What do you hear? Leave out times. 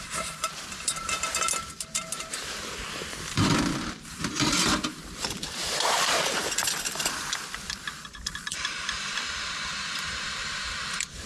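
A metal bowl is handled and set down on a metal tent stove: irregular scrapes, clinks and knocks of metal on metal.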